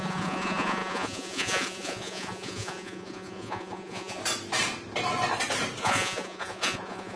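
Cups, saucers and cutlery clinking and clattering behind a café counter, starting about a second in, over a steady low hum.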